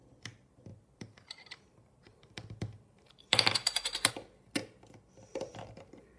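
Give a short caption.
Plastic Lego pieces clicking and clacking as they are handled and pressed together.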